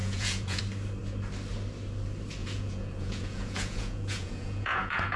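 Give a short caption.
Glass bowls and a metal spoon clinking as they are handled on a stone countertop.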